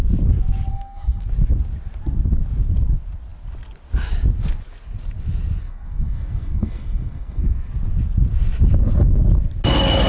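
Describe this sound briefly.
Gusty wind buffeting the microphone, mostly a low rumble.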